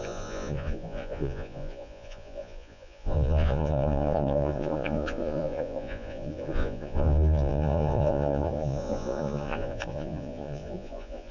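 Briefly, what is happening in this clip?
Underwater breathing through a diving regulator.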